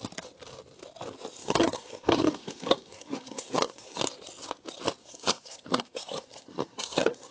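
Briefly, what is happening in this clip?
Freezer frost being bitten and chewed right at a clip-on microphone: dense, irregular crunching, with a few short pauses between bites.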